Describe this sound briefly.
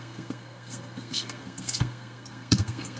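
Computer keyboard keys being typed: short, scattered clicks, sometimes two or three in quick succession, over a steady low hum.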